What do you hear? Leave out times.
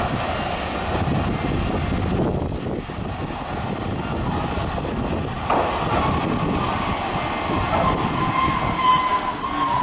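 Hankai Tramway Mo 701-type tram rolling into a stop over street rails, with a steady rumble of wheels on track.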